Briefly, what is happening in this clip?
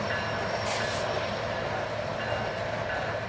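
Freight train passing close by, pulled by diesel locomotives. It makes a continuous heavy rumble that slowly fades as the locomotives pull away, with a steady high squeal from the steel wheels.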